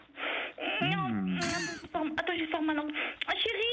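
Exaggerated, theatrical moaning, gasps and sighs from voices, mostly heard narrowed as over a telephone line. There is a falling groan about a second in, followed by a brief breathy hiss.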